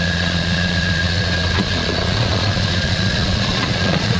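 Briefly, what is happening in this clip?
Jeep Wrangler YJ rock crawler's engine running and revving up and down as the stuck Jeep works against a rock ledge, with a steady high tone running over it.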